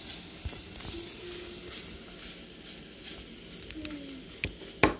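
Kitchen knife chopping garlic cloves: two sharp knocks of the blade on the chopping surface near the end, after a few seconds of low room sound.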